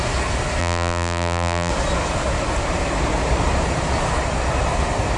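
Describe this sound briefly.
DB ICE high-speed electric trains passing at speed: a steady rushing of wheels on rails and air along the train.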